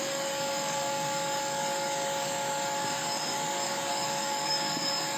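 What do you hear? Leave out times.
Handheld electric heat gun running.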